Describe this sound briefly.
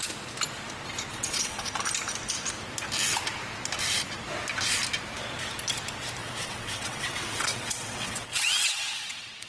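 Metal clicks and clinks of hand tools on engine parts.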